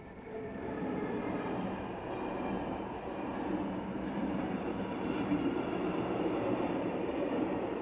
Soundscapes > Indoors
Car Ride 2
Old recording, made probably with phone, during one of many 2015's car rides. This ride took place on a rainy evening and started at a railroad crossing.
car, engine, railroad, rain, ride, train